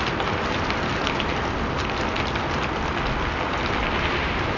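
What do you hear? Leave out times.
Soft, steady rain falling on a rooftop, a recorded ambience track, with many small drop ticks scattered through it.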